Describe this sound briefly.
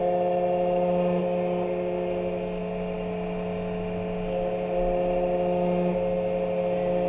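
Xtool KNC91 key cutting machine's spindle motor running with a steady whine as its cutter mills a Suzuki key blade. It grows louder in several stretches while the cutter works the blade.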